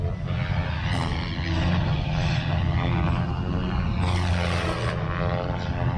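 Radio-controlled helicopter flying overhead: the whine of its rotor and motor rises and falls in pitch as it manoeuvres. It swells into a louder rushing sound about four seconds in.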